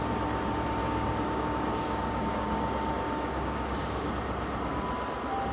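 Diesel passenger train running in to the platform: a steady low engine drone with a whine that fades out a little over halfway through, and two short hisses, about one and a half and three and a half seconds in.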